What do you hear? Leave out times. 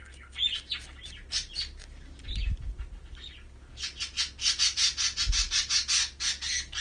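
Felting needle stabbing repeatedly into wool.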